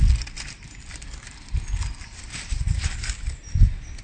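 Handling noise: a small plastic bag of fixing clips being picked up and rustled in the hands, with uneven low bumps and a sharp thump near the end.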